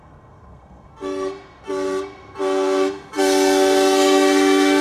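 A two-tone vehicle horn honking three short times, then sounding one long held blast from about three seconds in.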